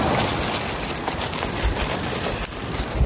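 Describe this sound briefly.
Aluminium foil crinkling and rustling as it is folded shut into a packet.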